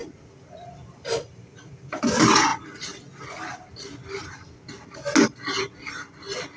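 A person coughing several times in short bursts, loudest about two and a half seconds in and again near six and a half seconds in, with lighter knocks in between.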